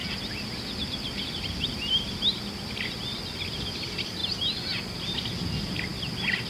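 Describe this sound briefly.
Wild birds chirping and calling over a steady high-pitched hiss. The calls come as many short chirps.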